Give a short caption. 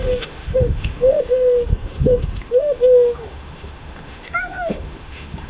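Domestic cats meowing.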